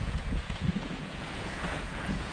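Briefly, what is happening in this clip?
Wind buffeting the camera microphone: a gusty low rumble with a hiss above it.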